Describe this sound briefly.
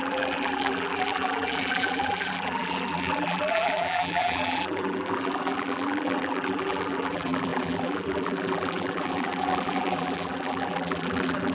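Sports car engine running at high revs, its pitch climbing in long pulls broken by gear changes, with some tyre squeal.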